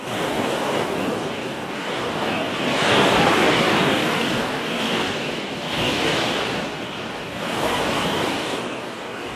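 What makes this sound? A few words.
ocean waves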